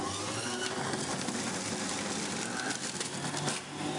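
Electric centrifugal juicer running under load as ginger and apple are pushed down its feed chute and shredded: a steady motor whir with grinding. The noise dips briefly shortly before the end.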